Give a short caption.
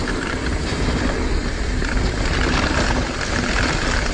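Mountain bike riding fast down a dirt downhill trail: wind buffeting the action camera's microphone, with tyre roar and the bike clattering over rough ground in many short knocks.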